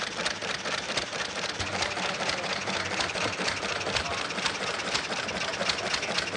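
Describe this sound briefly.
Single-cylinder hit-and-miss stationary engine running, a rapid, even ticking clatter with a low chug beneath.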